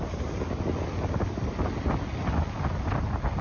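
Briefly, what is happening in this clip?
Wind buffeting the microphone aboard a moving lake passenger boat, in irregular gusts over a steady low rumble.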